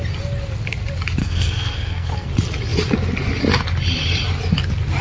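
Gray langurs biting and chewing apples: scattered short crunches and clicks over a steady low rumble.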